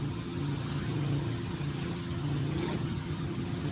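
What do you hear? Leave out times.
Several 500cc single-cylinder speedway motorcycles revving at the starting gate.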